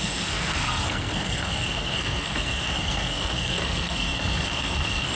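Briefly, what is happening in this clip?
Tractor engine running steadily, driving a band saw through a long flat belt while logs are fed through and sawn, with a steady high whine over the engine.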